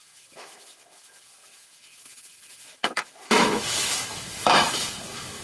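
About three seconds of near silence, then two light clicks, followed by rubbing and handling of parts on a wooden surface. A little before the end comes one sharp knock, as a cast-iron pipe floor flange is set down on an oak base plate.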